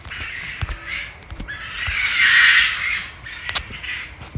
Soundscapes > Nature
Fighting racoons 02/10/2022
Racoons fighting or mating?
animal-sound, night-animal-sound, racoons